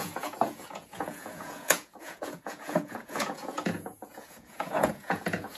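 Handling noise from work inside an opened iMac: scattered clicks, taps and scrapes of plastic and metal parts as hands pull and wiggle internal components and cables loose, with one sharper click about one and a half seconds in.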